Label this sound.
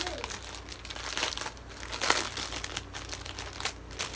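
plastic bag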